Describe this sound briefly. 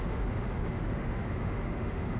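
E7 series Shinkansen running steadily between stations, heard from inside a passenger car: a steady, dense low rumble of wheels and running gear, with a faint thin steady tone above it.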